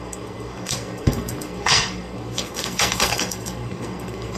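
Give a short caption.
Oracle cards being handled and shuffled.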